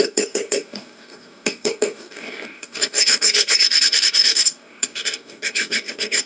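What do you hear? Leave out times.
Hand file scraped across a case-hardened steel tool end.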